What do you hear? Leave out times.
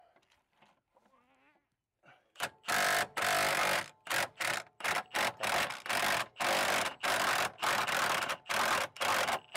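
Cordless impact wrench hammering on an exhaust downpipe bolt in a long run of short, loud trigger bursts.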